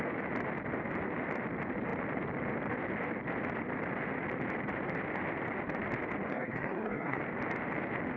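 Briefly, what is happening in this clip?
Mountain bike rolling along a paved road, heard through a handlebar-mounted camera: a steady rush of wind on the microphone and knobby-tyre noise, with many small sharp clicks and rattles.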